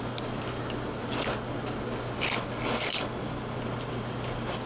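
Insulating wrap and tape being peeled and pulled off the cell bundle of a 12 V LiFePO4 battery pack, giving about four short, scratchy crinkling rustles.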